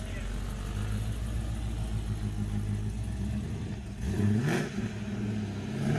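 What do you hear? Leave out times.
A 1960s Chevrolet Impala's engine idling, blipped a couple of times.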